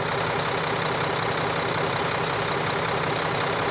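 2007 Mack Granite CV713 dump truck's turbocharged diesel engine idling steadily, heard close up in the open engine bay. It runs smoothly and evenly, with no misses or knocks.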